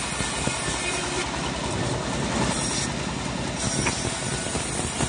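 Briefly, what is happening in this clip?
Homemade bandsaw mill running steadily while its band blade rips a teak plank lengthwise.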